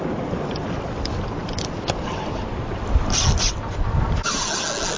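Steady wind and water noise, then a fishing reel's drag buzzing as a hooked fish pulls line: two short spurts about three seconds in and a longer, louder run near the end.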